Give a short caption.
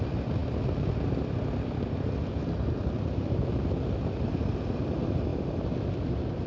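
Yezdi Adventure's single-cylinder engine running as the motorcycle is ridden along at a steady pace, mixed with road and wind noise.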